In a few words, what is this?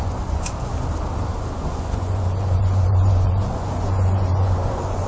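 traffic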